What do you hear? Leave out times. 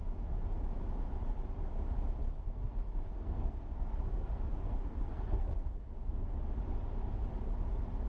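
Steady low road and engine rumble of a Honda Accord driving at cruising speed, heard from inside the cabin.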